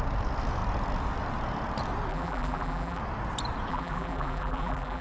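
Outdoor city-park ambience: a steady low rumble and hiss, with two brief, faint high chirps about two seconds and three and a half seconds in.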